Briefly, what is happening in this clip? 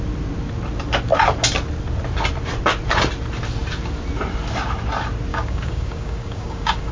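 Scattered clicks and light knocks of hand-handled plastic and metal as the cover is worked off an air compressor's pressure switch.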